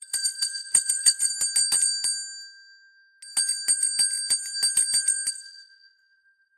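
Small brass hand bell shaken by hand, its clapper striking rapidly in two bouts of about two seconds each, with a bright ringing tone that dies away after each bout.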